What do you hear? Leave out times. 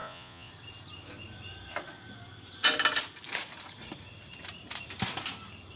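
A hand saw cutting through green bamboo in loud runs of quick strokes.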